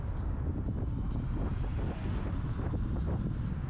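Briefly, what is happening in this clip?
Loud, steady wind buffeting on the microphone with a low rumble, from riding a Dualtron X2 Up electric scooter at speed.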